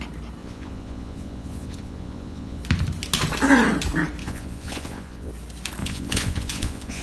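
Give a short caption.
Yorkshire terrier puppy moving about on a hard floor.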